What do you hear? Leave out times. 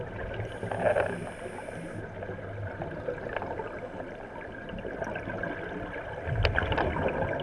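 Underwater sound of scuba diving.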